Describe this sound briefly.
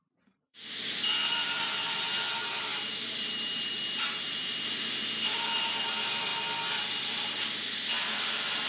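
Disc sander running with a wooden block pressed against the abrasive disc, grinding the wood down.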